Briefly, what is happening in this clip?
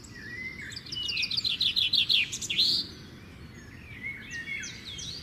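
Birdsong: several birds chirping and trilling.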